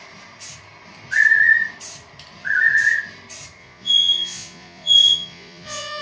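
A Congo African grey parrot whistling, four short clear whistles: two lower ones, then two higher ones, the loudest sounds. Underneath, a string of short hissing bursts from a spray paint can being dabbed onto the painting.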